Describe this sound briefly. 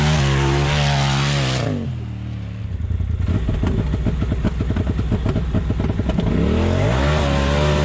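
Stage 6 big-turbo Polaris RZR Turbo side-by-side on E85, its turbocharged twin-cylinder engine revving hard in three pulls where the pitch climbs and falls, with launch control in use.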